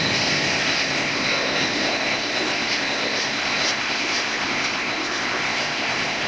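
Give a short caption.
Cereal-hoop extrusion production line machinery running: a continuous rushing roar of fans, drums and conveyors with a thin, steady high whine on top.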